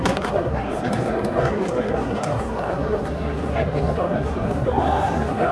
berlin, skalitzer straße: 1st may soundwalk (6) - the city, the country & me: 1st may soundwalk (6)
1st may soundwalk with udo noll
the city, the country & me: may 1, 2011